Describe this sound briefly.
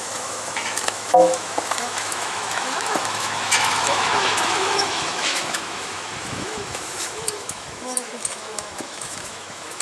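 A ridden horse walking on a dirt arena: scattered hoof steps and tack sounds.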